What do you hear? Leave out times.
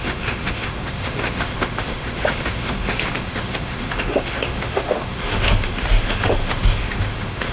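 Close-miked chewing of a mouthful of saucy chicken.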